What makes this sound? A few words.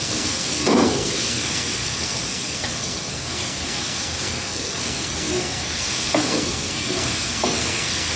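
stir-fry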